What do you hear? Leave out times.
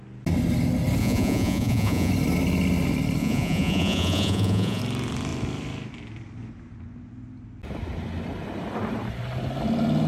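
A run of cars accelerating away past the roadside one after another, in short separate takes. Each engine revs up, drops as it shifts, and fades as the car passes.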